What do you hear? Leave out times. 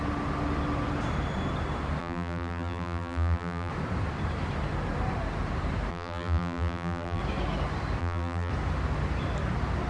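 Outdoor background: a steady low rumble throughout.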